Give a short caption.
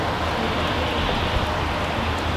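Steady hiss.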